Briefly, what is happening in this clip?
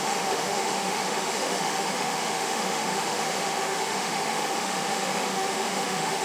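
Countertop blender running at full speed, puréeing a thick corn soup. It gives a loud, even whir that holds the same pitch throughout.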